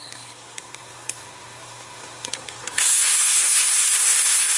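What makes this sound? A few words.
power ratchet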